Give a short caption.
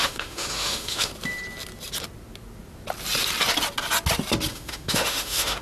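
Close rustling, crinkling and scraping of packing material and a cardboard box as a snow globe is packed away.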